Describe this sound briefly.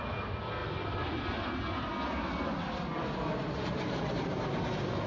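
Boeing 737 jet airliner climbing out after takeoff and passing overhead.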